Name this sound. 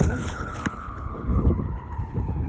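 siren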